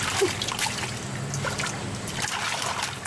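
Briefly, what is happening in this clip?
Shallow muddy water splashing and sloshing in irregular surges as hands grope through it for fish, over a steady low hum.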